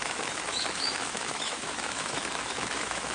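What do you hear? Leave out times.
Steady rain falling on stone paving and gravel.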